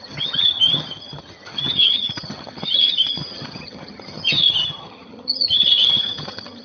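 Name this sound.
pine grosbeak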